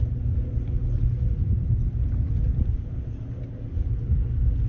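Uneven low rumble of wind buffeting the microphone on open water, with a faint steady hum beneath it and a brief high squeak just after the start.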